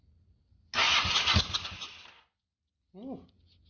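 A 1984 Honda Shadow 700's V-twin is turned over on its starter for about a second and a half, cutting off suddenly. The front spark plug is out of its cylinder and grounded on the frame to check for spark.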